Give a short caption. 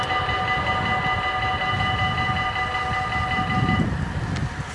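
Dutch level-crossing bells ringing steadily while the half barriers rise.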